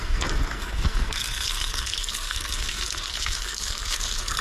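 A small trickling waterfall running over wet rocks, a steady splashing trickle. A few sharp footfalls on the rocky trail come in the first second or so.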